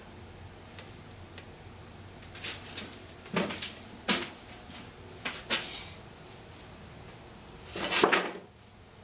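Several sharp knocks and clunks, the loudest a short clatter near the end, over a low steady hum.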